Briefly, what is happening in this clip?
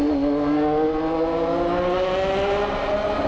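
Triumph Daytona 675's three-cylinder engine through a 3-in-1 full exhaust with an Austin Racing muffler, heard in a road tunnel.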